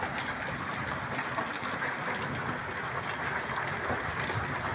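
Hail falling steadily: a dense, even patter of many small hailstones striking the grass and ground.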